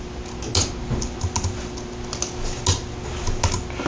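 Typing on a computer keyboard: a handful of scattered keystrokes, with two sharper ones about a second in and near three seconds.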